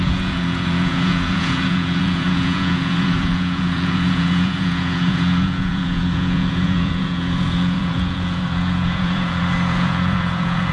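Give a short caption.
New Holland T7 tractor's diesel engine pulling steadily under load, with the whirr of its front and trailed rear disc mowers cutting grass.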